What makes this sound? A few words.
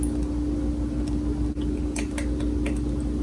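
strainer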